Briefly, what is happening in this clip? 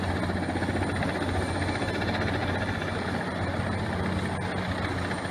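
Large utility helicopter hovering close by, its main rotor and engine running loudly and steadily with a deep, even hum.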